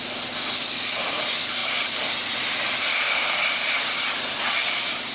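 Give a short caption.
Densin high-pressure washer spraying a jet of water against steel grating: a steady hiss of spray with a faint steady hum underneath.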